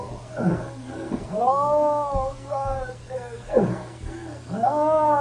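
A wounded man moaning and wailing in pain from a gunshot wound: about six drawn-out cries that each rise and fall in pitch, with short gaps between them.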